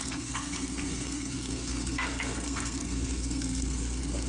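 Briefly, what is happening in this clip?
Hash browns and chopped meat sizzling on a flat-top griddle. A metal spatula scrapes and taps on the steel now and then, over a steady low hum.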